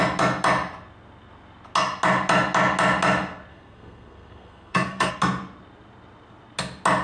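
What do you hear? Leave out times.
Ball-peen hammer tapping a small chisel against cast iron in quick runs of several ringing metal strikes, with short pauses between runs, chiseling the leftover thread coil of a burned-out 3/8 bolt out of a manifold hole.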